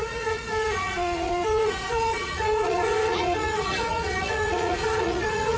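A multi-tone bus horn (telolet horn) playing a quick tune of short, steady notes that step up and down in pitch, with the bus engine running underneath.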